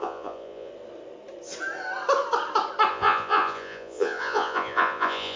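A man laughing heartily in two bouts of rapid, pulsing chuckles, the first starting about one and a half seconds in and the second about three and a half seconds in.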